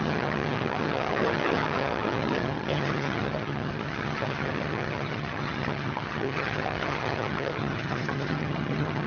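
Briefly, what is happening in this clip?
Sea waves washing and breaking on the shore, a steady rushing wash that swells briefly now and then, with wind on the microphone.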